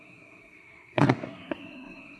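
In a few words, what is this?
fireworks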